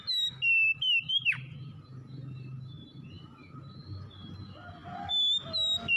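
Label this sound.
magpie-robin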